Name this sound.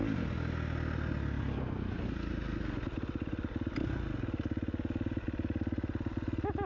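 dirt bike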